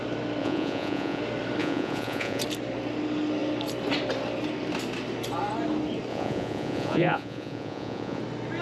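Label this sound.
nail gun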